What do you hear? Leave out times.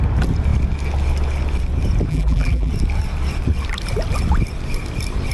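Wind buffeting the microphone in a steady low rumble over lapping sea water, while a small spinning reel is cranked to retrieve the lure.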